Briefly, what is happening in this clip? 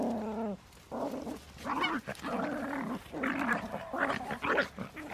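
Puppies growling and yapping while play-fighting, in a string of short bouts with brief gaps between them.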